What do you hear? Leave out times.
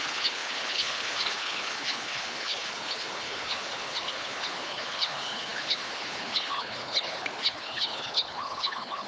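Weaver birds calling.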